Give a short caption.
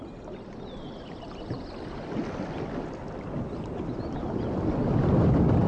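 Outdoor ambience.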